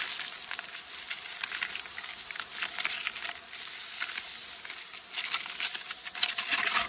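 A paper bag crinkling and rustling with a dry patter as feed is tipped from it into a beehive's top feeder. The rustle stops about seven seconds in, and a single sharp click follows near the end.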